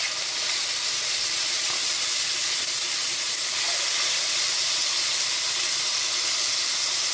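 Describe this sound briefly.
Marinated chicken breasts sizzling and popping in hot oil in a stainless steel skillet: water from the marinade goes under the oil, turns to steam and makes the oil spit.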